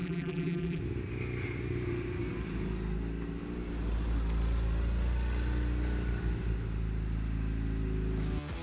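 Supercar Lites rallycross car's engine running at low, fairly steady revs as the car drives slowly, growing a little louder midway and breaking off abruptly near the end.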